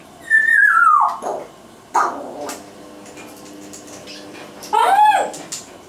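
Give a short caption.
Congo African grey parrot making whistle-like calls.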